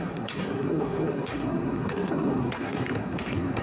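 Five sharp knocks spaced unevenly about half a second to a second apart, over a steady background noise.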